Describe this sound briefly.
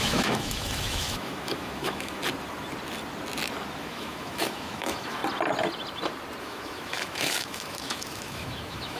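Sharp knocks and clicks over a quiet outdoor background.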